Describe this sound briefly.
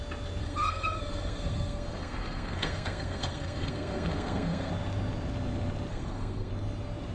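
Pickup truck driving with an empty dumpster trailer in tow.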